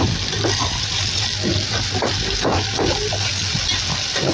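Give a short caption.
Chicken strips, onions and bell peppers sizzling in a metal pan over high heat, with a metal slotted spatula scraping and clicking against the pan as they are stirred.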